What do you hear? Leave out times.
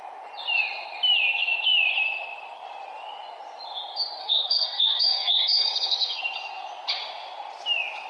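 Songbirds singing in short phrases, each a quick run of repeated chirps.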